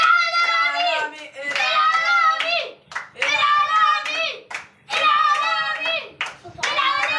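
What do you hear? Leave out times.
A group of boys chanting in short repeated phrases, one after another with brief gaps, while clapping their hands.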